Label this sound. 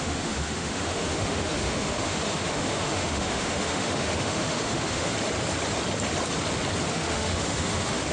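stream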